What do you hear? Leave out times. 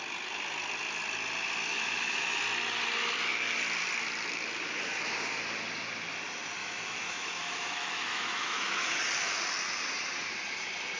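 Tractor diesel engines running as several farm tractors drive slowly past in a line.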